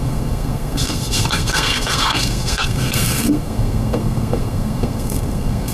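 A long plastic bottle brush and a glass tumbler being handled at a stainless steel sink: from about half a second in, a couple of seconds of scratchy bristle rustling and light clicks, with one sharp click near the middle, then only a few faint ticks.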